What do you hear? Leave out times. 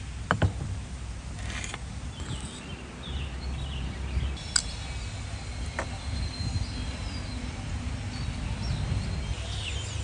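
Outdoor ambience: a steady low rumble with faint bird chirps, and two sharp clicks or knocks.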